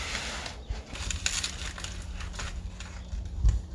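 Foam packing sheet and cardboard being pulled and handled, an irregular rustling and crinkling, with a single low thump about three and a half seconds in.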